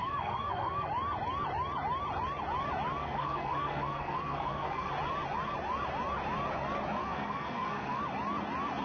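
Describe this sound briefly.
Emergency vehicle sirens wailing.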